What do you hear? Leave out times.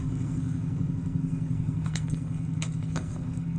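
Sharp clicks and taps of a metal ladle against a stainless steel soup pot as the soup is stirred, scattered irregularly, over a steady low hum.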